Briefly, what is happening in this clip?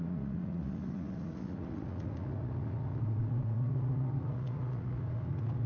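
Honda Fit Hybrid's four-cylinder engine, breathing through a Kakimoto aftermarket muffler, pulling up a hill.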